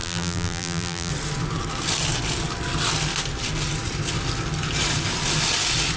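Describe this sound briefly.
Crinkling and rustling of plastic being handled, with a few light clicks, over a steady low hum.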